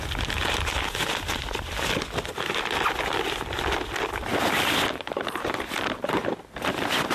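Crinkling and rustling of the ultralight NatureHike backpack's nylon fabric and its inner sack as the pack is handled and opened, with many small clicks and a louder swish about four and a half seconds in.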